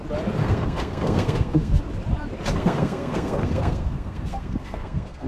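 Wind buffeting the microphone over the wash of the sea around a wooden fishing boat. A man's voice comes in briefly near the end.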